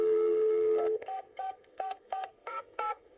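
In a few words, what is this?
telephone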